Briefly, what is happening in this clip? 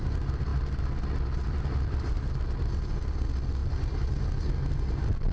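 Steady low rumble of a car driving at road speed, engine and tyre noise heard inside the cabin through a dashcam microphone. It starts abruptly a moment in.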